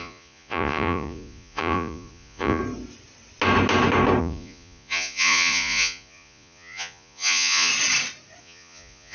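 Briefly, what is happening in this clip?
Freshly laid ceramic wall tiles being struck.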